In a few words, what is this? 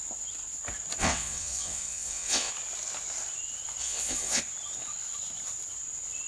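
fruit bunches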